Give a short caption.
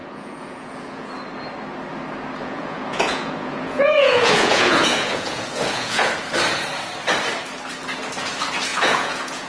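Metal wire doors of kennel crates clanking and rattling as they are worked open.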